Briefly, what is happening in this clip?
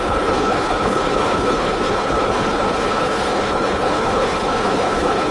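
Steady background hiss with a faint, steady high-pitched whine under it; nothing starts or stops.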